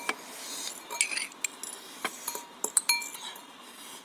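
Metal cutlery clinking against a glass bowl: two sharp clinks that ring briefly, one at the start and one about three seconds in, with lighter taps and clicks of the utensils in between.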